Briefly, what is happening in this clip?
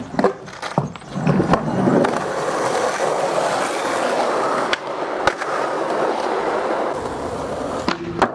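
Skateboard wheels rolling loudly on asphalt and concrete, a continuous rushing noise, broken many times by sharp clacks of the board hitting the ground during tricks.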